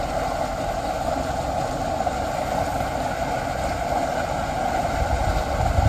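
Steady outdoor background noise with an uneven low rumble of wind on the microphone, which swells briefly near the end.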